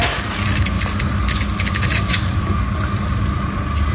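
A steady low hum with a thin high tone, and scattered faint clicks and rattles from handling.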